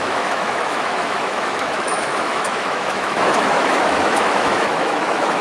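Steady rush of water running over the stones of a shallow rocky stream, getting a little louder just before three and a half seconds in, with a few faint clicks.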